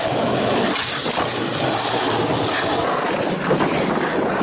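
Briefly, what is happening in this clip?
Skateboard wheels rolling over rough asphalt, broken by several sharp clacks of the board popping and landing.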